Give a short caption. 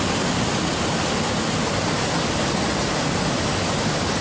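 Steady rush of water from a waterfall and the fast-flowing stream below it.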